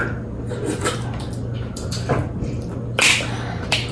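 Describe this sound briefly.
Close-up eating sounds of a seafood boil: scattered small clicks, cracks and wet smacks of shrimp and crab shells being peeled and eaten.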